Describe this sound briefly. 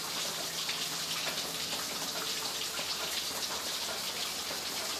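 Steady rain falling, an even hiss, with a few sharper taps of drops.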